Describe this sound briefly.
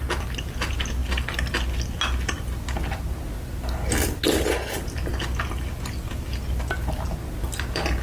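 Close-miked chewing of spoonfuls of rice soaked in leftover ramen broth, with a metal spoon clinking against the dishes now and then.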